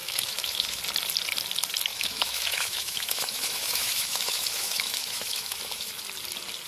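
Chicken pakoras deep-frying in hot oil in a kadai, a steady crackling sizzle, as a wire skimmer stirs them through the oil.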